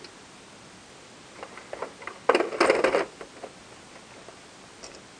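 Plastic clicks and a short clatter of the projector's lamp module being handled and pushed back into its bay, the clatter loudest about two and a half seconds in.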